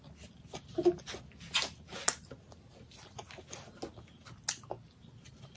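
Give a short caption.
Close-miked eating sounds: chewing pizza with irregular wet mouth clicks and smacks, and fingers picking at a pizza slice on a plate.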